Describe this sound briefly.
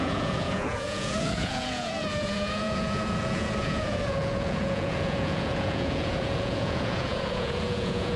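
FPV racing quadcopter's brushless motors and 5-inch props (Emax ECO II 2306 1700KV on 6S) whining steadily, the pitch drifting up and down with throttle, over a low wind rush on the onboard camera. Dirt bike engines rev underneath.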